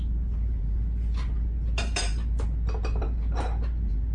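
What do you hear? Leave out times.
Chopsticks and spoons clinking against ceramic bowls and plates at a meal: scattered light clicks.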